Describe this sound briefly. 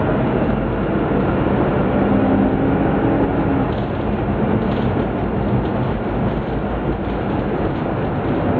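Caio Mondego LA bodied Volvo B9 Salf articulated bus heard from inside the passenger cabin while driving: steady diesel engine and road rumble with rattling of the body and fittings.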